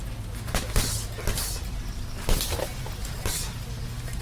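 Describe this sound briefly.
Punches landing on a punching bag: about eight sharp smacks in singles and quick pairs, with short pauses between.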